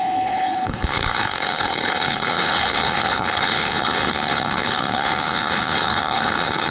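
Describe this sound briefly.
Gas-shielded MIG welding arc (75% argon, 25% CO2) laying a bead on steel.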